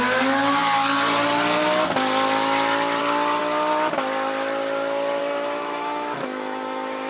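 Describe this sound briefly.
Race-car engines at full throttle on a hillclimb. First a Porsche 911 Cup car's flat-six accelerates hard through several quick upshifts.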